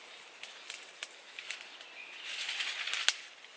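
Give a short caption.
Small wood fire crackling with irregular sharp pops, along with the rustle and snap of dry twigs and leaves as the fire is tended.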